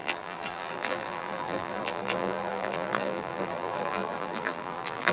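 Scattered sharp clicks and light knocks from a truck's plastic interior door handle and its metal linkage rod being worked into place inside the door. A steady low hum runs underneath.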